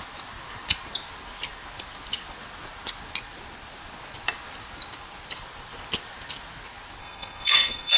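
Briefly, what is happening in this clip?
Metal spoon clinking and scraping against a plate while scooping rice and beans.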